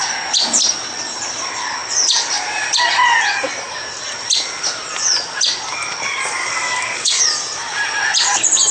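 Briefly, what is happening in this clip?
Several birds chirping and calling.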